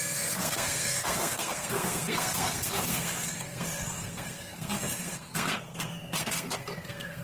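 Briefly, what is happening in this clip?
A metal recessed ceiling light fixture being handled and pried loose from the ceiling: scattered clanks and knocks.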